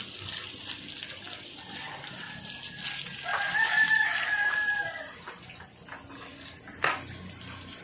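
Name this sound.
rooster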